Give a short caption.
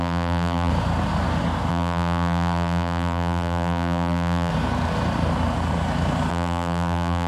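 Turbine helicopter's engine and rotors running loudly.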